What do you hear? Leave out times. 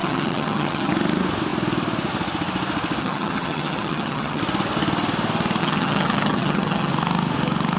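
BSA B40 single-cylinder four-stroke trials motorcycle engine running at low revs, its pitch rising and falling as the throttle is worked through the section. The rush of a stream runs underneath.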